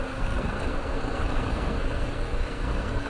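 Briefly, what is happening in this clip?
BMW G310 GS single-cylinder engine running while the bike is ridden, with wind rushing over the microphone.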